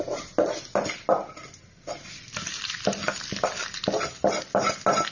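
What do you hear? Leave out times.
Hot oil tempering of mustard seeds, shallots, dried red chillies and curry leaves poured into a pot of curry.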